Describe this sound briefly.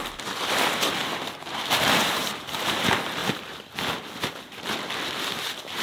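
Green tent fabric rustling and crinkling as it is folded and rolled up tightly by hand, with gravel crunching as she shifts on it.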